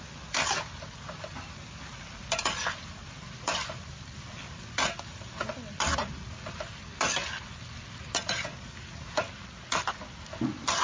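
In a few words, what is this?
wok stirring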